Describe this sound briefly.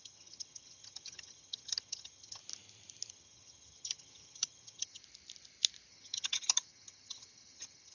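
Close, irregular crackling and clicking of a thin plastic nail-art film sheet being handled and pressed firmly onto a fake nail tip.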